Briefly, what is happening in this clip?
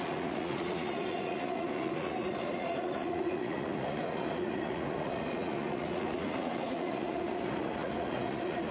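A long intermodal freight train's container-laden well cars rolling past close by, a steady loud rumble and clatter of steel wheels on the rails. A steady tone runs under it throughout.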